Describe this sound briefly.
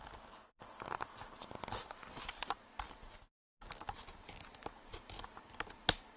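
Handling noise from a plastic over-ear gaming headset being flexed and its self-adjusting headband pulled.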